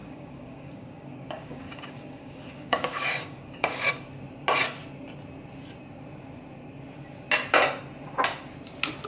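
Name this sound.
spice grinder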